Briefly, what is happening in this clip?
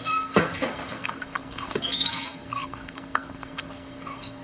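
Capuchin monkey sipping from a plastic cup: small wet slurping, smacking and clicking mouth sounds, with a few short high squeaks.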